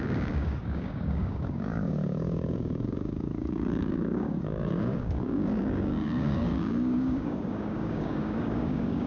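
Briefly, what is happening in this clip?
Motocross dirt bike engine heard from onboard the bike, revving up and falling back again and again as the throttle opens and closes around the track.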